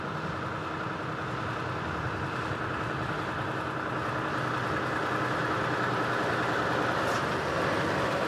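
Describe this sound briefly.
Heavy trucks driving past one after another, diesel engines running and getting louder as they come close, a Volvo FH among them.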